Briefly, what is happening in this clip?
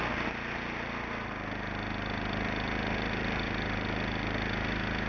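Gasoline snowblower engine running steadily under load as it throws snow out of its chute.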